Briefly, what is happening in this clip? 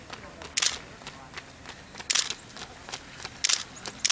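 Steady outdoor noise as runners pass on a paved road, broken by about a dozen sharp, irregular snaps that are the loudest sounds.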